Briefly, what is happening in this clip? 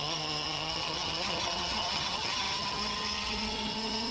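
Parilla two-stroke kart engine heard on board at race speed.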